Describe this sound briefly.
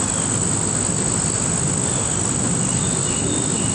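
Steady high-pitched insect chorus, with about five short chirps scattered through.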